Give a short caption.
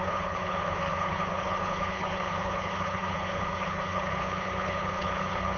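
Small multirotor drone's electric motors and propellers whining steadily in flight, heard from the drone itself.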